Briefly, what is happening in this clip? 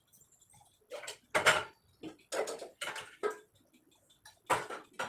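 Steel kitchen vessels and utensils being handled: an irregular series of short clinks and knocks.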